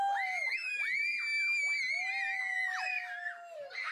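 Two young girls screaming with excitement: long, high-pitched shrieks held and overlapping, with a second voice squealing higher, and a fresh burst of shrieking near the end.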